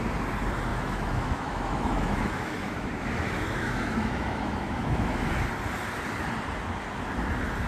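Steady road traffic on the bridge: cars and trucks driving past close by, a continuous rush of tyres and engines.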